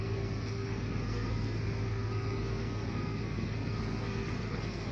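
Motor ship's engines running on board as it comes alongside a pier: a steady low hum with a fainter constant whine above it, over even machinery and water noise.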